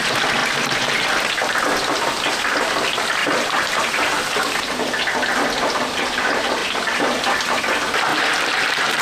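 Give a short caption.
Batter-coated frogs deep-frying in a tray of hot oil.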